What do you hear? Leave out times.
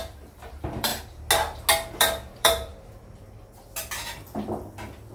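Metal ladle clinking and knocking against a metal wok while stirring soup.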